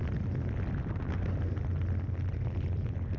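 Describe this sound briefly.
Electric Carbon-Z Cessna 150 RC model plane in flight, its brushless motor and propeller giving a steady low drone under a loud, rough rumble.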